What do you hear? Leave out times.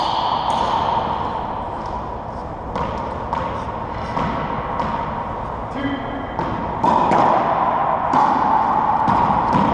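Racquetball rally: a rubber ball struck by racquets and slamming off the walls and floor of an enclosed court, many sharp cracks in irregular succession, each ringing on in the court's echo.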